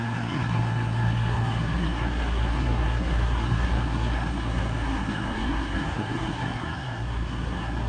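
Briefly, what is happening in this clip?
CrossCountry Voyager diesel multiple unit running in along the platform, its underfloor diesel engines giving a steady low drone that slowly grows louder as it nears.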